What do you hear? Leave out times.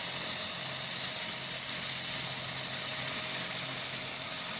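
Kazan Ansat helicopter's twin turboshaft engines running on the ground with the main rotor turning: a steady turbine whine over hiss, with no change in pitch or level.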